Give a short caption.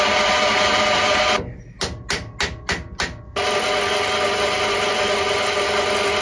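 Milling machine running, an end mill facing the top of a brass workpiece flat.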